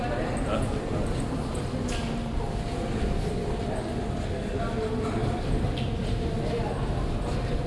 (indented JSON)
{
  "title": "cologne - bonn, airport, ankunft b",
  "date": "2008-06-05 15:39:00",
  "description": "soundmap: köln/ nrw\natmo im ankunfsbereichb des koeln - bonner flughafens, abends\nproject: social ambiences/ listen to the people - in & outdoor nearfield recordings - listen to the people",
  "latitude": "50.88",
  "longitude": "7.12",
  "altitude": "74",
  "timezone": "Europe/Berlin"
}